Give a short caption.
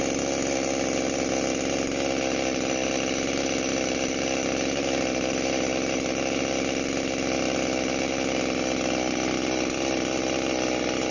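Chinese-built two-stroke chainsaw engine running at a steady speed.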